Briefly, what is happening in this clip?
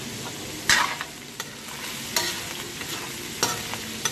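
Sliced meat and onions sizzling in a metal wok while a metal spatula scrapes and clacks against the pan.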